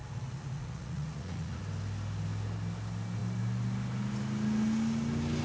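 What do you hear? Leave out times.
Motor vehicle engine running nearby.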